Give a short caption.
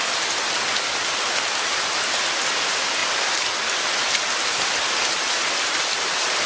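Steady rain falling, a dense even hiss.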